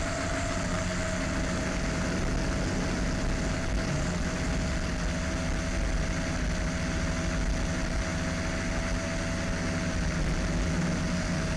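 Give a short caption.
LaTrax Alias quadcopter's electric motors and propellers running in flight, heard close up through a camera mounted on the craft: a steady whine over a rough rumble and hiss.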